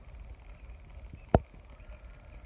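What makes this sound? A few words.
taps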